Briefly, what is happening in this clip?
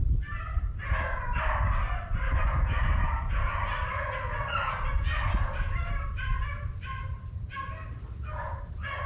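A pack of beagles baying and bawling in overlapping calls as they run a rabbit on the trail. Underneath is a low rumble.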